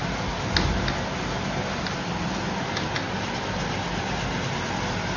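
Coloured pencil rubbing and scratching on paper as a picture is coloured in, with a few faint ticks, over a steady low background hum.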